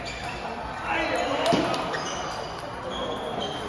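Table tennis ball clicking sharply several times off paddles and the table during a rally, over voices in a large, echoing hall.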